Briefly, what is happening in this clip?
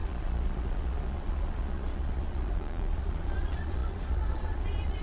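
Steady low rumble of a city bus's engine and running gear, heard from inside the cabin at the front of the bus.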